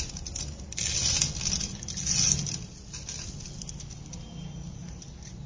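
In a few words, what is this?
sev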